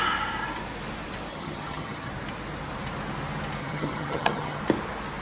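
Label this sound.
sigh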